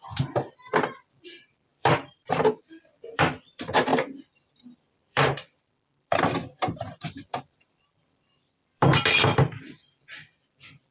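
Wooden cupboard doors and the things on its shelves being knocked and shifted while someone rummages: a string of short thunks and clatters, with a longer, louder clatter about nine and a half seconds in.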